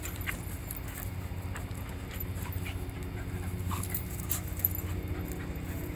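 Two dogs play-fighting: short dog noises and scuffling scattered through, over a steady low background noise.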